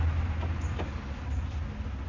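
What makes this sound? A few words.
rumble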